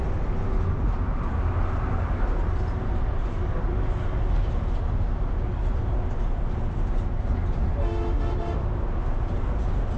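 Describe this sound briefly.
Steady engine and road rumble of a non-AC coach bus running along a highway, heard from inside the bus.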